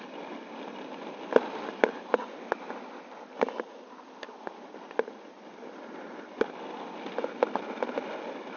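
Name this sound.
wind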